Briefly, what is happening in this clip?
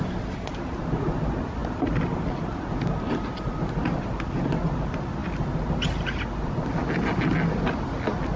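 A metal fork clicking and scraping against a clear plastic dessert container, in a few scattered sharp clicks.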